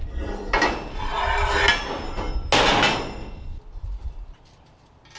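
Steel bar stock for a tailgate frame being handled: two rasping stretches of metal scraping and clanking with a ringing tone, then a single sharp click near the end.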